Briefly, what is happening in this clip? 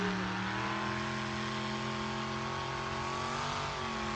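Modified pulling tractor's engine at high revs, dragging a weight-transfer sled down the pull track.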